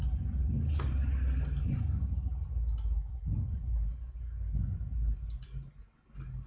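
Sharp, irregular clicks of a computer mouse button, some in quick pairs near the end, over a low rumble.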